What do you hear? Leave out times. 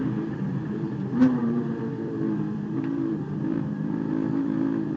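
Honda S2000's four-cylinder engine heard from inside the cabin at racing pace, rising and falling in revs with the gear changes and braking.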